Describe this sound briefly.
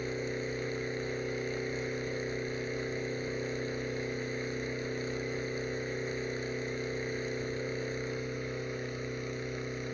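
An engine running steadily at a constant speed: a loud, even drone that holds the same pitch throughout.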